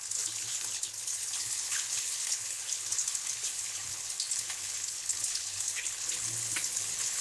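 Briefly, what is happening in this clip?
Noodle pakoras deep-frying in hot oil in a wok: a steady sizzle full of fine crackling pops.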